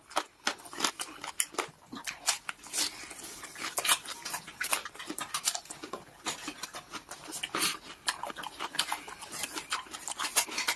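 Close-up eating sounds: wet chewing, lip-smacking and sucking with many short irregular crunches and clicks, as a man bites into raw red onion and gnaws beef rib pieces with cartilage.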